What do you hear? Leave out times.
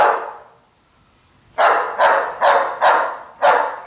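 Doberman barking repeatedly in quick runs of two to four loud barks with short pauses between them.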